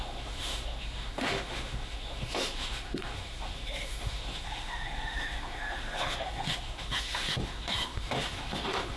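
A rooster crowing faintly in the background, over scattered sharp clicks and taps from a pepper shaker over a plate of dry breading. Near the end a spoon clinks and scrapes as it stirs the cornstarch mix.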